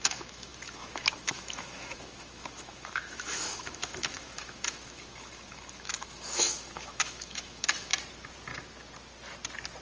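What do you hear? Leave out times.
Xoloitzcuintli eating chopped food from a bowl: irregular chewing and licking, with scattered sharp clicks. The dog has only four fangs and no other teeth, so the food is soft and pre-chopped.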